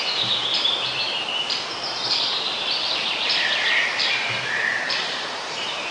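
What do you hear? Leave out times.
Outdoor birdsong ambience.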